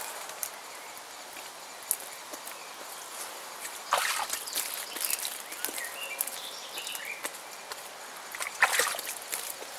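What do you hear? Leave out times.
Liquid scooped by hand from a bucket and splashed over a wet animal hide.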